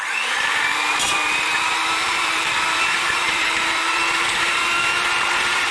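Electric hand mixer switched on, its motor spinning up with a rising whine and then running steadily as its beaters mash soft cooked cauliflower in a stainless steel pot. A brief click sounds about half a second in.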